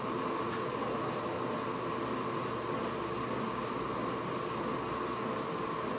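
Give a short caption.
Steady fan noise: an even whir and hiss with a faint constant hum underneath, unchanging throughout.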